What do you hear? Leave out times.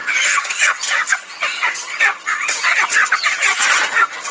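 Broiler chickens crowded in a wire weighing cage, clucking and squawking almost continuously in short overlapping calls, with bursts of wing flapping.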